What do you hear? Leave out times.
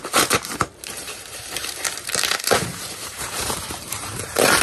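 Bubble wrap crinkling and crackling as hands unwrap a small boxed knife, with several louder rips of blue tape being pulled off.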